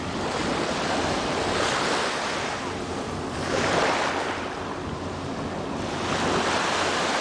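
Small sea waves breaking and washing onto the shore, swelling in soft surges every two seconds or so.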